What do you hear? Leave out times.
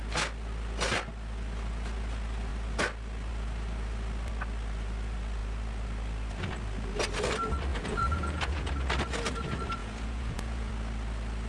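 An engine idling steadily, a low even hum.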